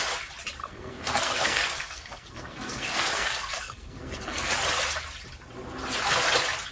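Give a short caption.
Panasonic NA-FS160P3X top-loading washing machine agitating clothes in water during the rinse.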